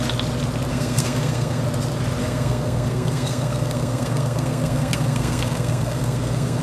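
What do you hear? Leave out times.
Eggs and beef patties sizzling on a steel flat-top griddle.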